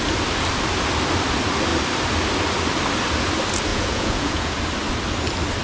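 Waterfall and the stream below it rushing steadily, an even, unbroken roar of falling water.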